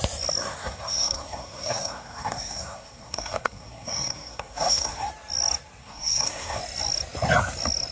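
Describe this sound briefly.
Dogs growling and snarling on and off as they play-fight.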